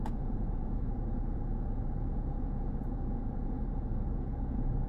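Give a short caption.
Steady low rumble of a stopped car idling, heard from inside the cabin, with a few faint scattered clicks.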